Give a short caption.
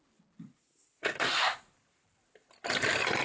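Light clattering and clinking of small hard objects in about six separate bursts.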